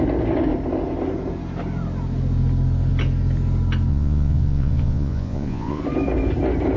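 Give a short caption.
Raymond/Toyota electric pallet jack driving over rough concrete: a rumbling, rattling ride, with the drive motor's whine rising in pitch a few times as it speeds up.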